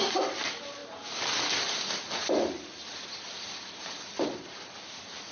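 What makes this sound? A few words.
carry bag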